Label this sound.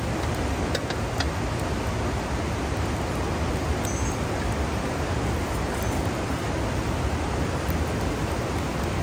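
pressure cooker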